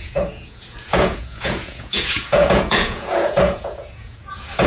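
Wooden spoon knocking and scraping against a pan as spaghetti is stirred and tossed: about ten irregular knocks.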